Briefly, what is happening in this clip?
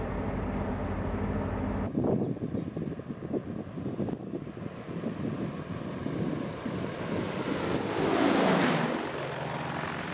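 CFM Shadow microlight's engine and propeller running, the sound changing abruptly several times as the listening position changes.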